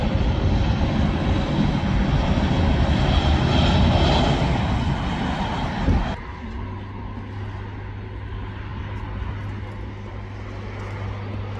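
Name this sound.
jet engine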